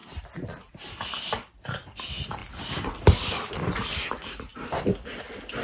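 A golden retriever and a Cavalier King Charles spaniel puppy play-wrestling on a bed: uneven scuffling on the bedding and mouthing at each other, with one sharp knock about three seconds in.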